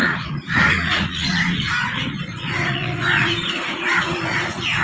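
Crows cawing repeatedly, with a low steady hum underneath.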